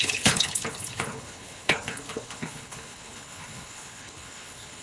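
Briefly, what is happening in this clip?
A metal spoon clinking now and then against a stainless steel saucepan of perilla-leaf juice.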